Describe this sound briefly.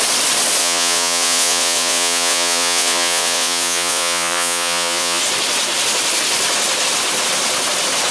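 Steam locomotive running along the line, heard from its cab at the open side window: a steady rush of wheel-and-rail noise and hiss.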